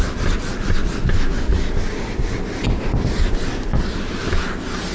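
Handheld whiteboard eraser wiping marker writing off a whiteboard: repeated rubbing strokes across the board's surface.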